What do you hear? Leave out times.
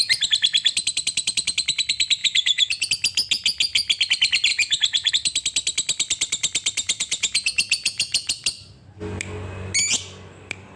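Lovebird singing its long 'ngekek', the rapid chattering trill prized in fighter lovebirds. A few scattered short chirps come first.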